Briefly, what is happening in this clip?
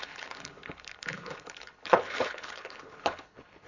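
Plastic packaging crinkling and rustling as hands rummage through bagged stones in a cardboard box.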